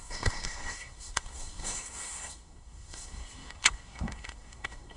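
Baitcasting reel whirring as a topwater frog is cast out, then the reel ticking and clicking while the frog is worked back across the water, with a few sharp clicks.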